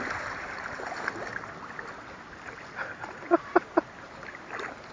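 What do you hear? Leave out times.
Shallow river water sloshing and splashing as a stringer of white bass is dragged through it, with fish thrashing at the surface.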